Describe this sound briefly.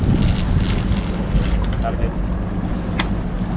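A boat's motor running, with wind buffeting the microphone and water noise around the hull.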